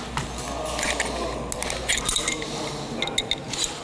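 Rope being worked through a descender and metal rope-access hardware handled on a harness, giving scattered sharp metallic clicks and clinks. The loudest click comes a little past two seconds in, with lighter ones around it and a few more near the end.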